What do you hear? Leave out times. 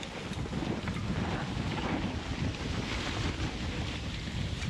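A mountain bike riding down a rough trail: a steady rumble and rattle from the tyres and bike, with wind rushing over the microphone.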